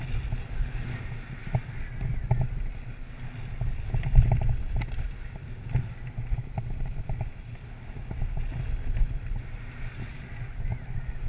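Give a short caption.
Wind buffeting the microphone of a skier's camera during a downhill run, a heavy low rumble, with skis scraping and hissing over packed snow, swelling and fading through the turns.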